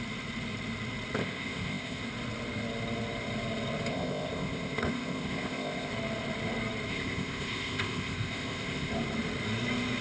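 Honda CBR929RR's inline-four engine idling steadily, heard close up. A couple of sharp knocks near the end as the rider climbs onto the bike.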